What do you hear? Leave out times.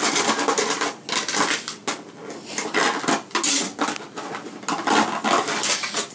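Hard plastic toy track pieces clattering and rustling as they are handled and fitted together.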